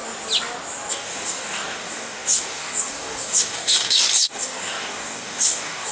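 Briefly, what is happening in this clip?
Weaver birds chirping.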